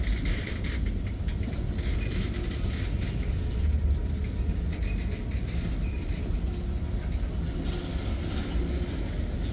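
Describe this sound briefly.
Manifest freight train's boxcars and tank cars rolling past: a steady low rumble of steel wheels on rail, with scattered clicks and knocks from the wheels and couplers.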